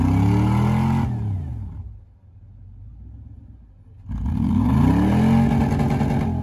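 Off-road vehicle's engine revved hard twice, stuck in deep mud. Each time the pitch climbs, holds for about a second and drops away, the second rev starting about four seconds in.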